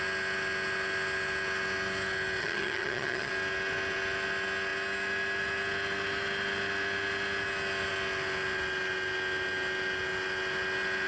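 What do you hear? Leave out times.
Aerotrike's engine and propeller running steadily in flight.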